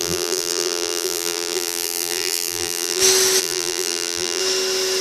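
Sun Joe 1450 PSI electric pressure washer running with a steady motor hum, its water jet hissing against a car windshield. The hiss swells and fades several times as the spray sweeps across the glass.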